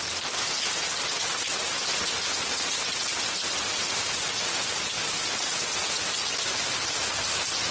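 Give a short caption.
Steady rain falling: a continuous even hiss with many individual drops ticking through it.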